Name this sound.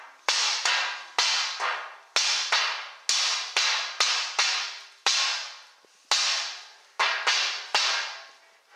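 pan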